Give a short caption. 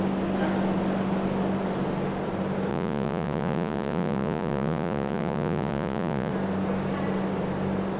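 Steady machinery drone with a low, even hum that holds one pitch throughout.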